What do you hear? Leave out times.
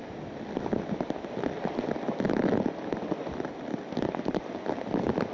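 Hurricane-force wind and driving rain.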